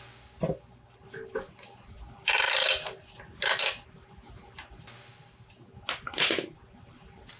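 Metal clicks and clattering of hand tools and brake hardware against a rusty drum-brake backing plate as the parts are worked loose. Two louder scraping bursts of a few tenths of a second come about two and a half and three and a half seconds in, and another cluster of clicks and scraping near seven seconds.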